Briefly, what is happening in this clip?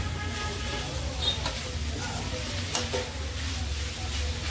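Metal slotted spatula stirring and scraping sliced ivy gourd (tindora) frying in oil in a black kadhai, with a steady sizzle and a few sharp clicks of the spatula against the pan. A steady low hum sits under it.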